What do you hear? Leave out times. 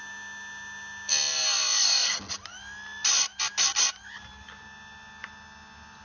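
Electric chainsaw-chain grinder's wheel running with a steady hum.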